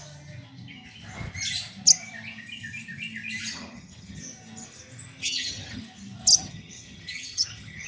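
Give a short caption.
Male sunbird (sogok ontong) singing.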